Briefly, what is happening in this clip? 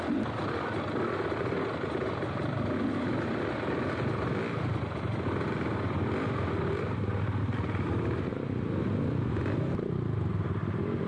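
Dirt bike engine running hard while riding, its pitch rising and falling over and over as the throttle is worked and the gears change.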